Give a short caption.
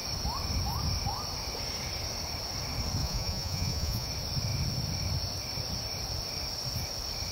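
A steady, high-pitched chorus of crickets runs throughout over a low rumble.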